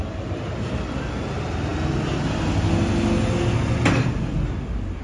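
City tram passing close by, its rumble building to a peak and then easing, with one sharp clack about three and a half seconds in.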